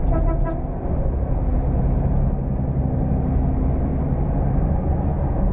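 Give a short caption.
Cabin sound of a 1969 Ford Aero Willys under way: its inline-six engine running steadily with road noise, heard from inside the car.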